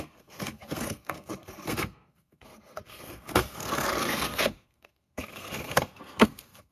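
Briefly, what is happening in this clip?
Scissors slitting the packing tape along a cardboard shipping box: scattered scrapes, rubs and clicks of blade and cardboard.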